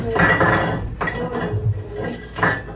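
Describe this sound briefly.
Dishes and cutlery clattering and clinking, a run of sharp knocks with brief metallic ringing.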